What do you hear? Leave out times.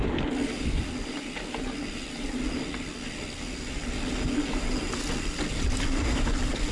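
Mountain bike riding down a dirt trail: tyre noise and the rattle of the bike, with a low rumble that swells and fades several times.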